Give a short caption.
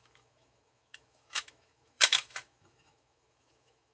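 Hard plastic clicks as a Kyutama toy capsule is handled and turned over in the fingers.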